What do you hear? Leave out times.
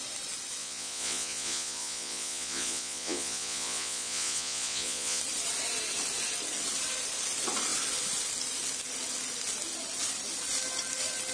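Seasoned boiled rice with peanuts sizzling in a metal kadai as a wooden spatula stirs it, with scattered clicks and knocks of the spatula against the pan in the first part.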